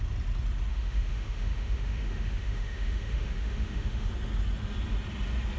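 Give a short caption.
Classic cars driving past one after another, their engines running and tyres rolling, as a steady low rumble that swells as each car goes by.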